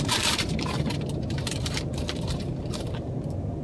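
Trading cards being handled and flipped through by hand: a brief rustle of cards sliding against each other about half a second in, then scattered light clicks and taps.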